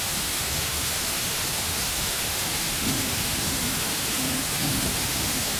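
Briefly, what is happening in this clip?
Steady rain with low rumbles of thunder now and then.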